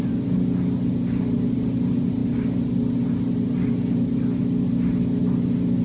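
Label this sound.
mechanical hum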